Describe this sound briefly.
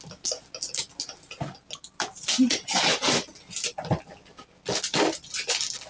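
Cardboard box and its packaging being opened by hand, fingers picking and tearing at the sealed top: an irregular run of crinkling, scratching and small tearing sounds.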